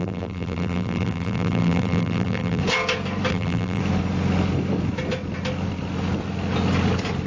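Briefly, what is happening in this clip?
Yanmar ViO15 mini excavator working, its small diesel engine running steadily while the machine tracks and slews. A few sharp knocks sound over it.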